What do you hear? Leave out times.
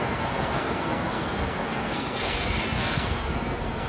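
Diesel locomotives of a multi-unit Burlington Northern consist running as they move past at low speed, a steady low engine sound.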